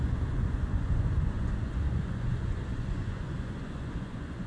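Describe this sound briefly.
Steady low rumble of wind and road noise from riding.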